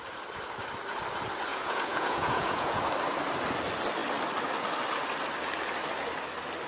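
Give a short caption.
Gauge 1 live-steam model trains passing on garden track: steam hissing and wheels clattering over the rails.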